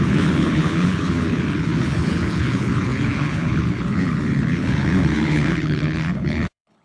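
A pack of motocross dirt bikes at high revs together, a dense mass of many engines whose pitches rise and fall as the riders work the throttles through the turn. It cuts off abruptly near the end.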